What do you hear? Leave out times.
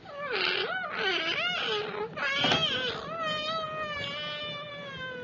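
A cat meowing in a run of drawn-out calls.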